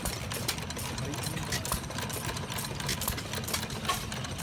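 Antique flywheel stationary gas engines running, a steady low chugging broken by sharp pops at uneven intervals, about one or two a second.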